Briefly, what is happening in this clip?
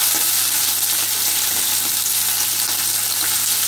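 Tuna steaks frying in oil and butter with chillies in a frying pan: a steady sizzle with a few sharp pops of spitting fat, as a wooden spatula turns the steaks.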